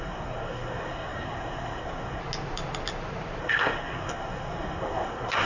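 A few faint clicks, then one sharper tap a little before four seconds in, from a plastic powder dipper working against the steel reloading die as a scoop of powder is poured down the die's funnel. The room is quiet apart from these.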